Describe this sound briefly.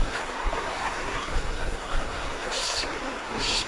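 Shallow mountain stream rushing over a rocky bed close to the microphone, with scattered low bumps and a few clicks.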